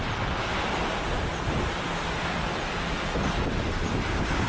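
Wind buffeting the microphone in a steady low rumble, over the wash of surf breaking on the beach.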